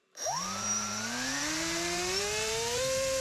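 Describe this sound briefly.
A2212 2450 kV brushless outrunner motor spinning a small propeller on a foam RC glider, run up to full throttle.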